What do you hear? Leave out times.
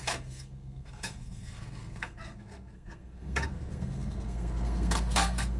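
A chef's knife knocking and scraping on a stainless steel pan as kernels are shaved off a roasted ear of corn, a run of sharp metallic clicks.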